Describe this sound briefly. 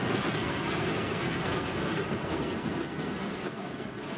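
Continuous rushing roar from Mount Yasur's lava vents spattering and degassing in the crater, steady.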